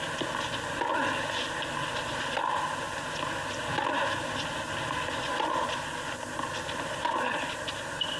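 Tennis rally: racquets striking the ball back and forth, a sharp pop about every second and a half, over a steady background hiss.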